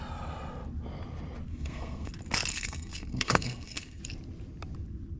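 Handling noise from holding a freshly landed snook: crackly rustling with a cluster of sharp knocks and rattles about halfway through, over a steady low rumble.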